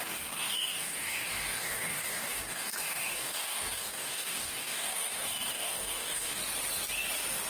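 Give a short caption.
Tropical forest ambience.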